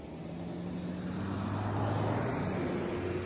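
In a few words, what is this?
car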